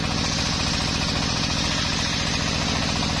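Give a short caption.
Large circular sawmill blade ripping lengthwise through a teak log: a loud, steady rasping cut over the hum of the motor driving the blade.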